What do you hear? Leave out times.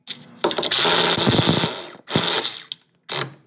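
A ratchet wrench clicking rapidly as it runs in a transmission bellhousing bolt.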